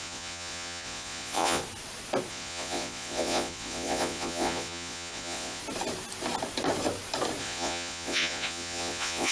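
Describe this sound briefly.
Hands handling and adjusting a brass microscope: scattered small clicks, knocks and rubs of metal parts being moved.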